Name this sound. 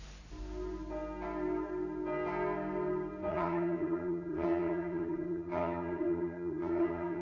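church bell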